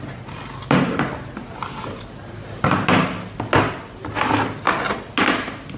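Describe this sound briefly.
Steel coil springs, bushings and the body of a combine harvester's guide cylinder being handled and set down on a metal tray: a string of irregular metal clinks and knocks.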